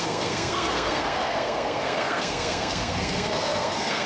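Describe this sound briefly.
Open-sided studio tour tram running, a steady rolling noise of the moving vehicle.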